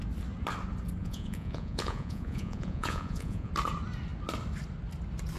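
A pickleball rally: the plastic ball popping off paddles and bouncing on the hard court, six sharp pops about once a second over a steady low background hum.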